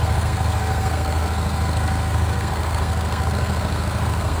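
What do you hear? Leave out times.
Boat engine running steadily under way, heard from on board, a low drone with a few steady higher tones.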